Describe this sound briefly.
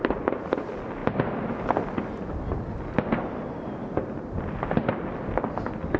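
Fireworks display: a continuous barrage of booms and crackling bursts going off in quick succession.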